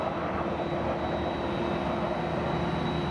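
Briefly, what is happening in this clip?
Boeing 737-600 airliner's CFM56-7B jet engines running as it touches down and rolls out along the runway.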